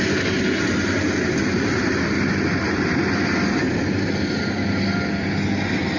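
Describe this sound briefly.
Kubota DC-70 Plus rice combine harvester's diesel engine running steadily under load as it cuts and threshes rice, a loud, even machine drone.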